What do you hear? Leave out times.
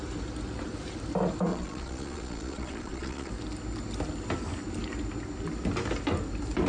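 Chicken curry simmering steadily in a metal pot on the stove.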